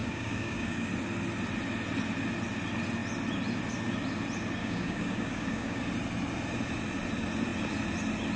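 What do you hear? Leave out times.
Steady low drone of heavy diesel engines from a truck and a yellow road machine moving slowly along a dirt road, with a few faint high chirps scattered through.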